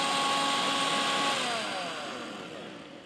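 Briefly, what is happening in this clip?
A few clicks as the plastic lid is fitted on the jar.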